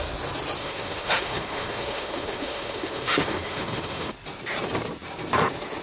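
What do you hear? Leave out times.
A wire brush and steel wool scrubbing the wet, rusty cast-iron parts of an old clothes iron: a scratchy rasp of quick, repeated strokes.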